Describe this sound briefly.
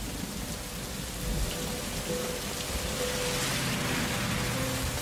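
Heavy rain pouring steadily.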